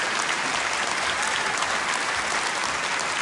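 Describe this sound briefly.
Large audience in a concert hall applauding steadily.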